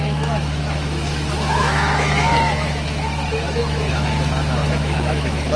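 A steady low engine drone runs without change, under the talking and calling of a crowd of onlookers.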